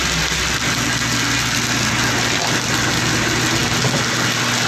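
Fried rice sizzling in a wok on a stove burner, a steady hiss with a low hum underneath.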